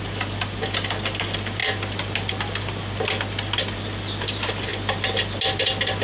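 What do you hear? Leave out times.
Scattered light clicks and taps of small metal and plastic parts as a bench grinder's clear eye shield is fitted by hand and its washers and screw are handled.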